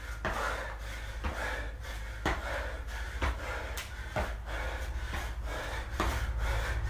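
A man breathing hard through a high-intensity exercise, with sneaker footfalls and scuffs on a concrete floor about once a second, a little quicker near the end, over a steady low hum.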